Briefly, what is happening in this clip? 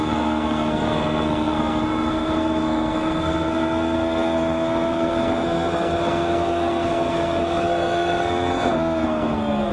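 Yamaha R1's crossplane inline-four engine heard from onboard at speed, with wind rush.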